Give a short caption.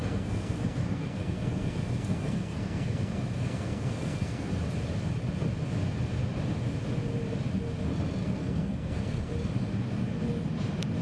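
Taiwan Railways Fu-Hsing class passenger train heard from inside the coach while running.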